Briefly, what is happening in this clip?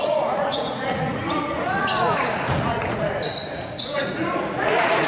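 Live basketball play in a large gymnasium: a basketball dribbling and bouncing on the hardwood floor, with sneaker squeaks and players calling out on the court.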